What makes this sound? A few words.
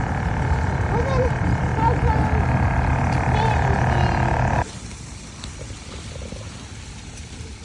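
aerator pump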